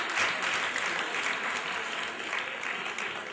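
Audience applauding, the clapping fading gradually toward the end.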